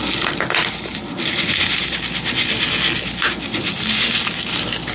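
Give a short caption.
Plastic furikake sachet crinkling as it is opened and shaken, with the dry seasoning flakes falling onto a bowl of rice as a steady high rustle. A few sharp crinkly clicks stand out.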